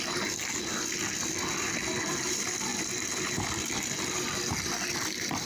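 Water gushing steadily from a garden hose and splashing onto a wet heap of earth and straw as it is mixed with a hoe, with a few short knocks in the second half. The sound breaks off abruptly just before the end.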